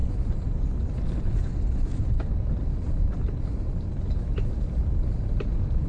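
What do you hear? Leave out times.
Wheels rolling over a rough dirt towpath, a steady low rumble with scattered irregular clicks and knocks.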